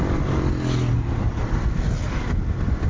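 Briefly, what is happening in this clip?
Road noise of a vehicle on the move.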